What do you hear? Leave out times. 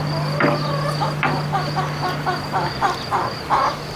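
The small wood-saw blade of a Victorinox Huntsman Swiss Army knife sawing through a hazel branch to cut it to length: three spells of quick back-and-forth strokes, with light clicks of handling before them.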